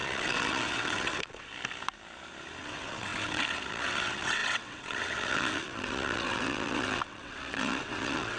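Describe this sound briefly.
ATV engine heard from on board the quad, its revs rising and falling again and again under the throttle as it is ridden along a rough trail.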